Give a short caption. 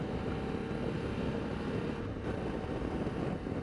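Suzuki V-Strom 650's V-twin engine running at road speed on a winding road, its note rising and falling gently, under a steady rush of wind on the rider's microphone.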